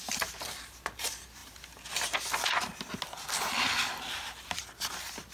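Paper pages of a book being handled by hand: pages turned and a page folded down, with rustling and sliding paper and scattered small taps and clicks, the sharpest about two and a half seconds in.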